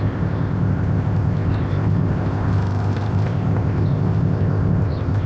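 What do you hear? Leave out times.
Steady outdoor background noise with a low hum running under it and faint scattered clicks.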